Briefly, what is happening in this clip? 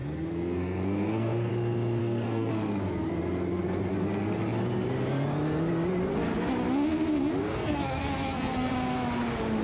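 Crosskart engine heard close up from an onboard camera, its pitch repeatedly climbing and dropping as the kart accelerates and slows through the turns of a grass and dirt track.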